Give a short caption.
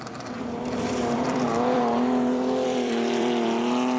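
Folk-race cars' engines running hard on a gravel track.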